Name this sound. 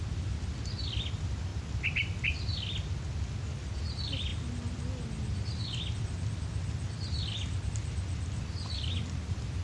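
bird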